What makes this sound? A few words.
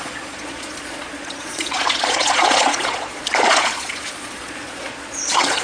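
water splashing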